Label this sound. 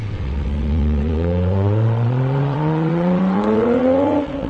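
car exhaust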